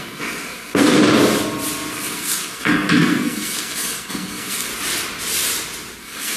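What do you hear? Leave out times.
Handling knocks from a cheese mould and its follower on a cutting board.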